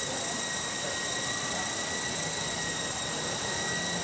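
Small radio-controlled coaxial helicopter's electric motors and rotors running, a steady high-pitched whine over a broad rushing noise that holds even throughout.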